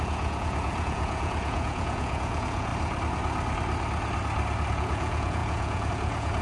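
Diesel engine of a Belarus front-loader tractor running steadily with a low, even drone while the loader sets a round hay bale into a pickup bed.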